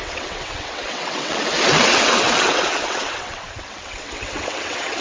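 Small sea waves breaking and washing up over the rocks and pebbles of the shoreline. One surge swells up about two seconds in and drains back a couple of seconds later.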